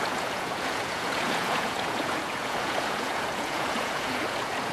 And a few cars on the wet road nearby.
Tech Note : Sony PCM-D100 internal microphones, wide position.